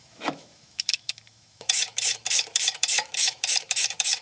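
Ratchet wrench clicking in a steady rhythm, about five clicks a second, as a spark plug is backed out of the front cylinder of a V-twin generator engine. A soft knock and a few light clicks come first as the socket goes on.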